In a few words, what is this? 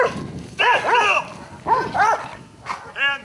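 dog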